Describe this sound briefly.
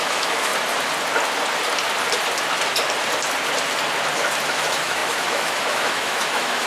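Steady hiss and patter of heavy wet snow falling onto surfaces, with scattered single ticks of flakes or drops hitting.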